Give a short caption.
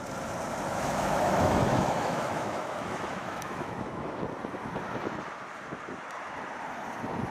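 Traffic on a fast main road passing close by, with a steady road roar and vehicles swelling and fading as they go past.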